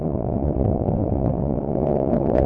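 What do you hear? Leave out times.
Wind buffeting the microphone of a camera on a Suzuki Belang motorcycle riding at speed, with the motorcycle's engine and road noise running underneath. It rushes steadily.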